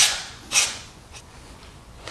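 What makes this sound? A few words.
ratchet wrench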